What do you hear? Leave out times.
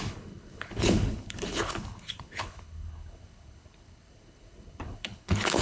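Hands kneading and squeezing thick slime mixed with foam beads (floam): a dense run of small crackles and wet squishes.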